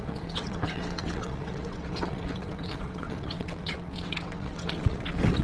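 Close-up eating sounds: chewing, wet lip smacks and fingers picking at crispy fried tilapia, a scatter of small sharp clicks over a steady low hum.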